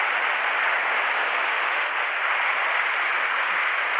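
Sea surf churning and washing over shoreline rocks at close range: a steady, dense rush of foaming water.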